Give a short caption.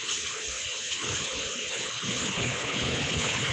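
Diesel locomotive engine running under load as it pulls a passenger train out of the station.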